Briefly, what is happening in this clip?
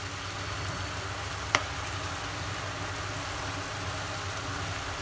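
Chayote shoots and shrimp sizzling steadily as they stir-fry in a stainless steel pot. Several sharp clicks come from chopsticks knocking against the pot as the food is turned.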